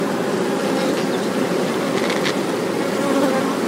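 Many honeybees buzzing steadily around an opened hive during a frame inspection, a continuous even hum from a strong colony.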